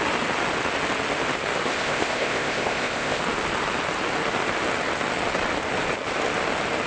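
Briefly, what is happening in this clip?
Steady heavy rain falling on a flooded dirt road, an even hiss of rain on the sheet of muddy runoff water and the wet ground.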